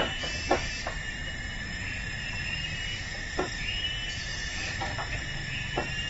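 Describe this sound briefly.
Night-time forest insect chorus.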